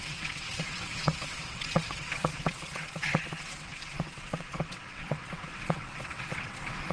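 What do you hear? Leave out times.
Bicycle riding along a gritty forest path.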